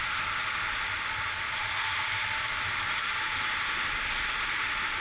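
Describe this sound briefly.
Steady rushing hiss of riding downhill through fresh snow at speed, with wind rumbling on the camera's microphone.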